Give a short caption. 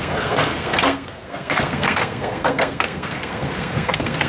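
Hail and heavy rain falling, a dense, irregular clatter of pellets striking hard surfaces over a steady wash of rain noise.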